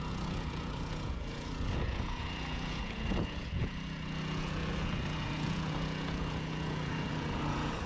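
Small off-road vehicle engine running under load while driving over a muddy, ploughed field. Its pitch rises and falls a few times in the first half, then holds steady and eases off near the end.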